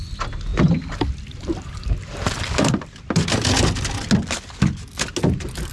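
A small hooked bass splashing and thrashing at the surface as it is reeled up beside the boat, with irregular splashes and knocks on the boat's deck, busiest about two and a half to three and a half seconds in and again near the end.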